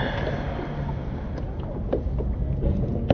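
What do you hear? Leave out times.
Kayak on the water: a steady wash of water and wind on the microphone.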